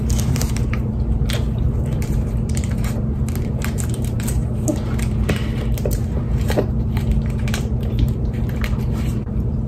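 Crinkling of a small plastic candy wrapper being picked open by hand: an irregular, close run of crackles and clicks, with some chewing mixed in.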